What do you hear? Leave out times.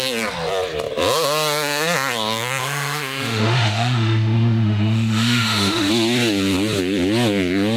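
Dirt bike engine being ridden hard, its pitch rising and falling again and again with throttle and gear changes.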